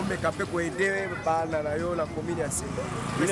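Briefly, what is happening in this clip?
A man talking in the street, over a steady low drone of vehicle engines.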